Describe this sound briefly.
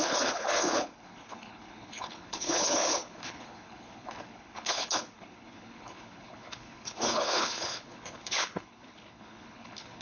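Black-bean-sauce noodles (jjajangmyeon) slurped up in four or five slurps.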